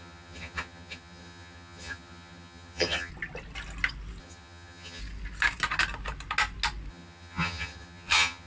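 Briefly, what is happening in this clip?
Wet aquarium filter cartridges being handled, with water dripping off them and scattered light clicks and knocks as they are squeezed and set down on tile.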